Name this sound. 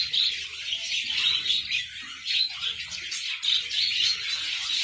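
budgerigar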